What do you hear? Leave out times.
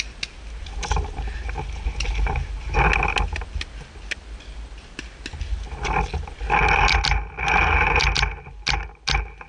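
Mac Dev Clone VX paintball marker firing, close up, in single shots and quick bursts of sharp cracks. A pitched whirr comes with the bursts.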